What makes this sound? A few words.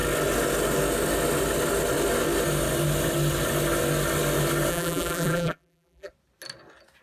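drill press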